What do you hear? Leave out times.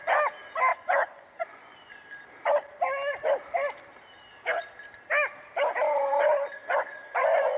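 Rabbit hounds baying over and over while running a swamp rabbit's trail.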